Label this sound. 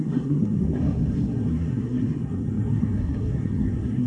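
fishing reel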